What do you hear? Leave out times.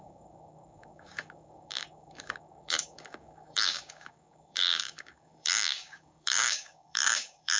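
Pink slime being squeezed out through the neck of a rubber balloon into a glass bowl.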